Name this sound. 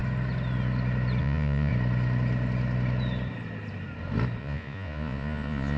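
truck engine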